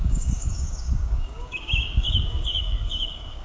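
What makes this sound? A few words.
songbird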